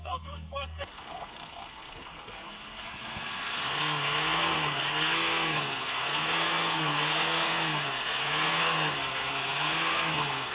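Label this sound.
car engine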